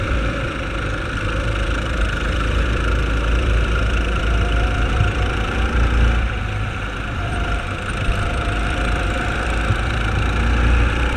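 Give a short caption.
Racing kart engine heard from a camera mounted on the kart, running hard at speed. Its pitch rises and falls repeatedly as the driver accelerates and lifts for corners, over a steady rushing noise.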